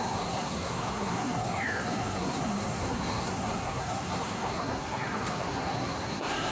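Steady outdoor hiss with two short downward-sliding bird chirps, about 2 and 5 seconds in, and a few faint clicks; the hiss gets suddenly louder near the end.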